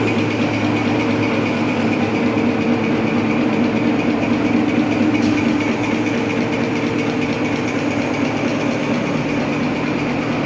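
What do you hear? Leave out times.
Napkin tissue paper folding machine running steadily.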